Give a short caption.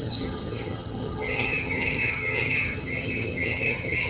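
A cricket trilling steadily in a high, finely pulsing tone that breaks off briefly a few times, over a low steady hum. Beneath it, the faint sizzle of masala-coated boiled eggs frying in shallow oil.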